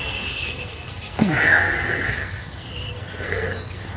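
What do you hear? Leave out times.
Handling noise: hands rubbing and bumping the phone's microphone, in a few short rustling swells.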